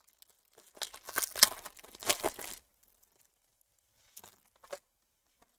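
A trading-card pack wrapper being torn open, a crinkly tearing for about two seconds, followed about a second later by brief rustles of the wrapper and cards being handled.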